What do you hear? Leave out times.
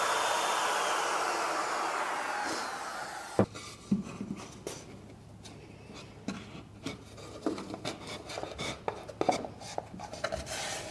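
Router in a Tianli mortising jig running at full speed while an 8 mm bit cuts a mortise in plywood, a loud, steady motor noise with a steady whine.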